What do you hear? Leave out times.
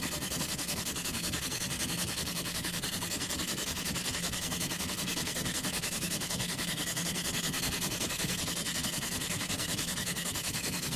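Boiler feed pump on a 19th-century steam launch, pumping water into the boiler. It runs steadily with a dense, even hiss and never starts or stops.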